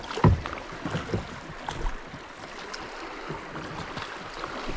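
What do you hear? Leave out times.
Water splashing and sloshing around a raft on a river.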